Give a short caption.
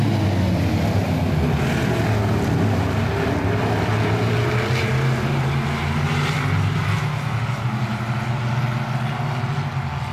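A field of dirt-track sportsman race cars running laps, their V8 engines rising and falling in pitch.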